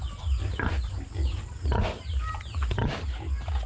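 Pigs and piglets in a pen grunting and squealing: many short falling squeals, with a louder grunt about once a second, over a low rumble on the microphone.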